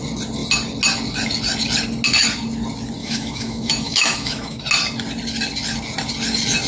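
Metal spoon stirring a thin soy-sauce mixture in a ceramic bowl: soft scraping with irregular sharp clinks of spoon against bowl, the loudest about three and a half seconds in.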